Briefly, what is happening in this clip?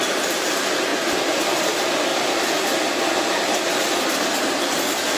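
Steady running noise of packaging-line machinery, with no distinct strokes or rhythm.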